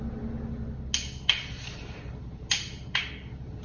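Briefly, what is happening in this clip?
Six or so short plastic clicks from a portable rechargeable blender being pressed and handled, with no motor starting: the blender fails to run.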